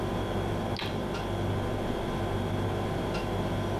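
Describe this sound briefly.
Steady low background hum, like a running appliance.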